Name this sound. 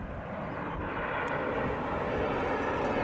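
jet airliner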